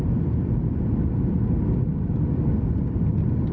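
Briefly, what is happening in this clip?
Steady low rumble inside the cabin of a Boeing 737-900ER in flight: engine and airflow noise heard through the fuselage from a window seat near the wing.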